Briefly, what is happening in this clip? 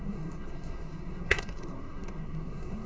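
Gym chalk blocks crumbling and crunching as hands squeeze and break them into powder: soft scattered crunches with a few sharper cracks.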